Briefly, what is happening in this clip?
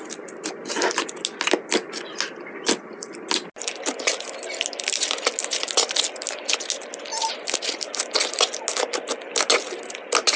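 Butter slime made with polymer clay being squeezed, poked and stretched by hand, giving a rapid, irregular run of sharp clicks and sticky pops as air pockets in the slime burst. A faint steady hiss sits under it.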